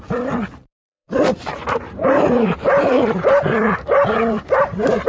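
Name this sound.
dog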